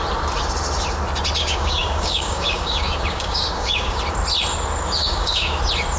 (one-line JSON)
{"title": "Harp Meadow Lane Colchester - Garden Birds at Home, Christmas Day.", "date": "2018-12-25 11:00:00", "description": "Recorded using Mixpre6 and USI Pro, Blue-tits and Sparrows, maybe a robin or two that seem to gravitate towards a certain bush in the garden. I clipped the microphones onto the bush, and tried to capture not only their calls but also their wingbeats.", "latitude": "51.88", "longitude": "0.88", "altitude": "34", "timezone": "GMT+1"}